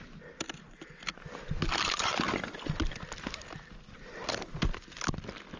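Ice tools striking and breaking ice: a series of sharp, irregular hits, with a longer crackle of shattering ice about two seconds in.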